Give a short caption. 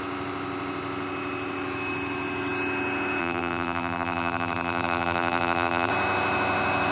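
Ford F650 rollback truck's engine idling steadily.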